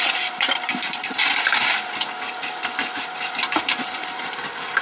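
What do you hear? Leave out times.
Kitchen cooking noises.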